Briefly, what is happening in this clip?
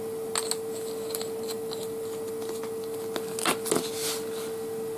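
Scattered clicks, taps and rustles of art supplies being handled on a craft table (a paint tube, a plastic stencil, a sponge), over a steady hum.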